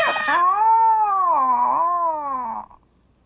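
Bruce Lee's signature high-pitched, drawn-out battle cry: one long wailing yell that wavers up and down in pitch and stops about two and a half seconds in. A few short clinks follow near the end.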